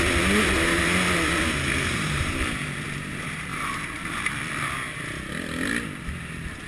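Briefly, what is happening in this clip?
KTM 250 motocross bike engine, heard from the rider's camera, revving up and dropping back over and over as the throttle is opened and closed around the dirt track.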